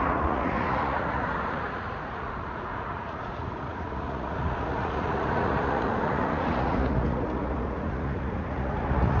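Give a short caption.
Road traffic.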